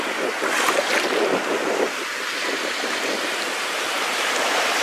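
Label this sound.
sea surf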